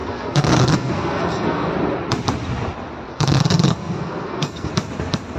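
Aerial firework shells bursting. Two dense volleys of bangs come about a second in and at about three and a half seconds. Between and after them there are single sharp reports over a steady din of smaller bursts, which fades near the end.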